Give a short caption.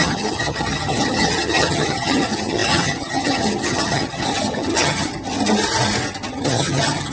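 Red syrup pouring in a stream into a steel pot of sharbat while the mixture is stirred, giving a steady splashing and scraping of liquid against the pot.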